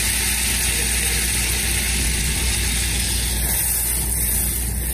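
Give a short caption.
Butter sizzling as it melts in a hot stainless saucepan, the hiss slowly fading.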